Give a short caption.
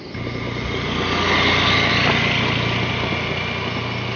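A small motorcycle passing by on the road.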